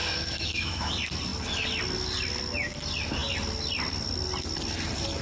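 Birds giving short falling chirps, one after another, over a steady high insect whine, with a couple of faint clicks as coriander is picked by hand.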